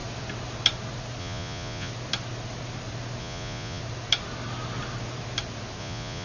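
Four light, sharp clicks a second or two apart as a glue bottle's brush applicator is worked against the fly's hook and head in a tying vise, over a faint steady low hum.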